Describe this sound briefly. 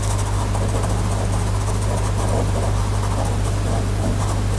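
A pencil scratching on paper in irregular drawing and shading strokes, over a steady low hum.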